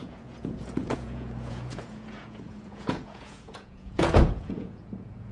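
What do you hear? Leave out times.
A run of knocks, clicks and thuds as a door and furniture are handled in a small room.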